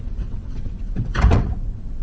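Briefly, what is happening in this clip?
A door being shut.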